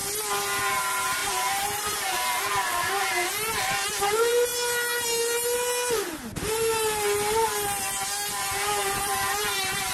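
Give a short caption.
Makita trim router running at full speed, cutting a circular groove in a wooden board: a high whine that wavers in pitch as the bit works through the cut.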